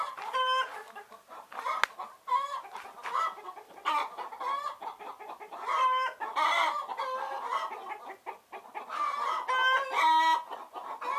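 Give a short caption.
Backyard poultry calling.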